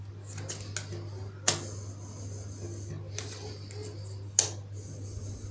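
Tarot cards being handled and set down on a glass tabletop: a few sharp clicks, the two loudest about one and a half seconds in and near four and a half seconds in, over a steady low hum.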